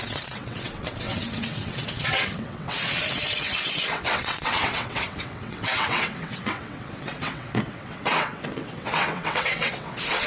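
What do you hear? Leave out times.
Stick (shielded metal arc) welding on steel square tubing: the electrode's arc gives a crackling hiss that starts and stops several times as short welds are laid, with quieter gaps between.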